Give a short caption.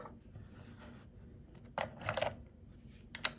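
Olympus Trip AF 50 35mm compact film camera being handled: sharp plastic clicks and snaps from its battery cover and hinged back door opening and shutting, and from a film cartridge being set in its chamber, with light rubbing between them.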